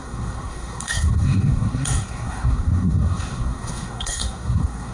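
Two metal spoons tossing a chopped kidney-bean and potato chaat in a ceramic bowl: the soft shuffle of the food being mixed, with three sharp, ringing clinks of spoon against bowl.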